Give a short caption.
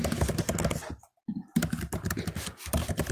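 Fast typing on a computer keyboard: a rapid, uneven run of key clicks.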